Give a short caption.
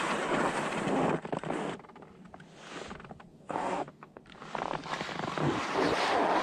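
Skis scraping over firm, wind-packed snow, with wind rushing on the microphone.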